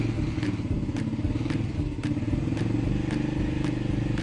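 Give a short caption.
Motorcycle engine idling steadily, with a regular light clicking over the hum.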